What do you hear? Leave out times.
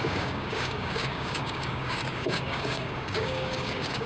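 Flat-blade screwdriver scraping caked dirt and grime off a car's steering rack: irregular scratching and ticking.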